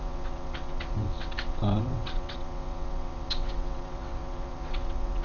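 Computer keyboard keys clicking one at a time in slow, uneven typing, over a steady electrical mains hum; a brief low murmur about one and a half seconds in.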